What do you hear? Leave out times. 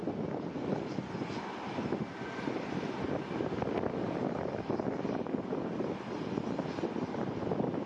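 Boeing 787-9 Dreamliner's twin turbofan engines at takeoff power during the takeoff roll.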